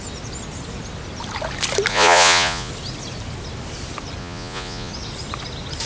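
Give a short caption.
Five short water splashes, two of them close together, as a hooked F1 carp thrashes at the surface while being played on a pole, over a faint steady outdoor hiss.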